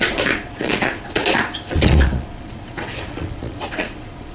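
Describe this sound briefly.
Objects being handled in a small room: a run of small clicks and knocks.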